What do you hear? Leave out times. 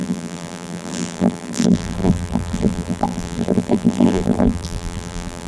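Footsteps and scuffs on a basement floor.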